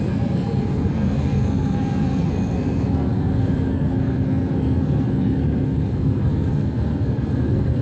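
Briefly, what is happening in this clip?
S-Bahn electric commuter train running, heard from inside the carriage.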